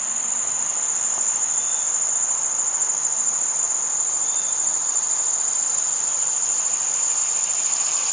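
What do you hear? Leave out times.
Chorus of insects trilling steadily at a high pitch, cricket-like.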